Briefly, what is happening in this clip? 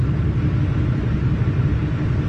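Handheld 1 kW laser welder firing in five separate bursts of high-pitched hissing buzz as it welds stainless steel sheet.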